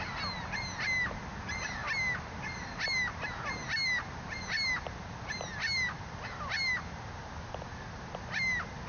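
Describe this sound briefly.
A flock of gulls calling without a break.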